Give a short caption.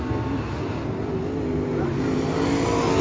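Several dirt-track race car engines at full racing speed, their pitch wavering as they go round the oval.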